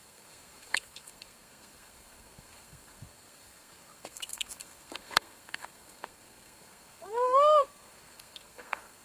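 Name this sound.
dog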